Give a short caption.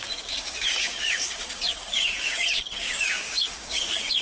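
Natural ambience of many small birds chirping and calling in a dense chorus over a steady high whine.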